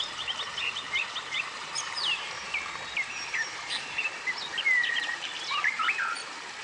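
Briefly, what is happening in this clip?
Many birds chirping and calling, with short rising and falling whistled notes throughout, over a steady rush of stream water running over rocks.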